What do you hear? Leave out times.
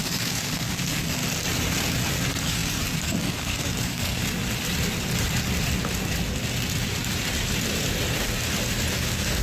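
Model freight train cars rolling past on the track: a steady, faint hiss and rattle of small wheels on rail.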